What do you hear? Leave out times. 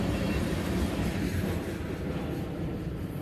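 Freight train cars rolling past close by.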